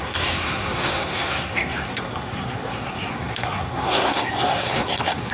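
A person eating steamed mackerel with chopsticks and a fork: a few sharp clicks of the utensils, then louder open-mouthed chewing of a big mouthful about three and a half seconds in.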